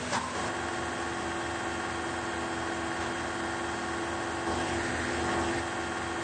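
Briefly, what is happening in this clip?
A tractor engine running steadily while driving a PTO-powered Pezzolato wood chipper, a constant machine hum with an even low pulse.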